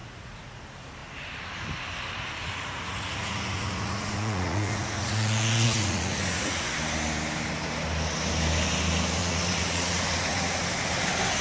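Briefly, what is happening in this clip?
A motor vehicle passing close by.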